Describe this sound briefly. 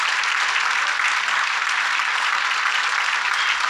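A roomful of people applauding: a long, steady ovation of many hands clapping.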